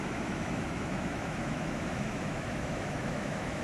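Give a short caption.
Heavy surf breaking on a beach, a steady wash of waves from a rough sea, with breakers a couple of meters high.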